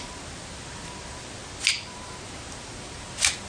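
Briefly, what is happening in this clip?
Small, sharp mechanical clicks, about nine of them spread unevenly.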